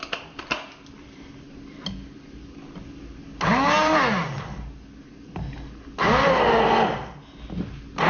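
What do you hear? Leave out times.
Immersion blender run in several short bursts in a plastic jug of soaked grain and water, its motor pitch rising as it starts and falling as it stops.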